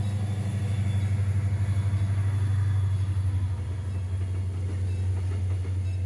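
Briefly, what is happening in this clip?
A level-crossing warning bell rings in an even repeating beat while a diesel-hauled freight train approaches, its engine drone growing steadily louder.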